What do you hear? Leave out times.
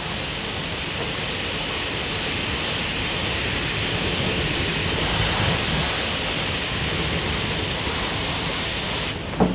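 Airbrush hissing as it sprays Indian ink onto paper.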